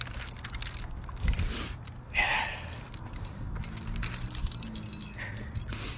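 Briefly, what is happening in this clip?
Metal climbing hardware (carabiners and cams) clinking and jangling together in an irregular run of light metallic clinks.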